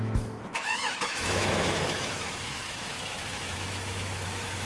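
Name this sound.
truck engine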